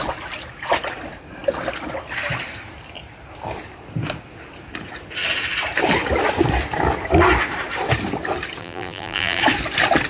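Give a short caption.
German shepherd dogs splashing and wading in a small plastic paddling pool: irregular bouts of sloshing water, with quieter stretches between.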